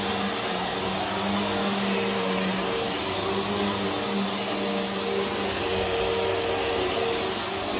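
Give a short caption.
Vacuum cleaner running steadily as it is pushed back and forth over carpet: a constant high whine over the motor's hum.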